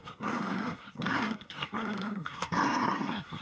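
Small terrier growling in a run of short growls, each under a second, with a chew bone in its mouth while a hand reaches toward it.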